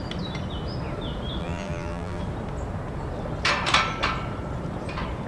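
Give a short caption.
Small birds chirping in quick falling notes over steady outdoor background noise.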